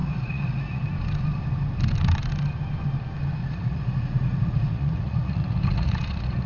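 Steady low rumble of a BMW driving on the road, heard from inside the cabin: engine and tyre noise at cruising speed.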